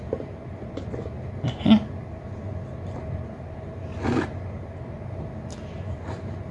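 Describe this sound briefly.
Scattered light clicks and knocks of a plastic travel-mug lid being handled and pressed onto a stainless steel mug.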